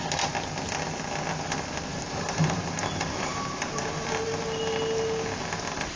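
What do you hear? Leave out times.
Light clicks and clinks of steel cooking vessels being handled over a stove, over a steady low hiss.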